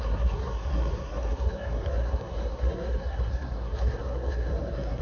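CSX diesel locomotive idling at a standstill: a steady low rumble with a constant hum over it.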